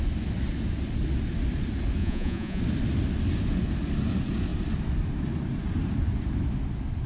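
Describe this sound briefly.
Wind buffeting the microphone in a steady low rumble, over the hiss of surf breaking against rocks.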